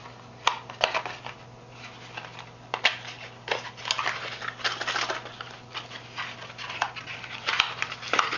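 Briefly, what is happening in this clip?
Small plastic and metal camera-gimbal accessories being handled and set down on a wooden tabletop.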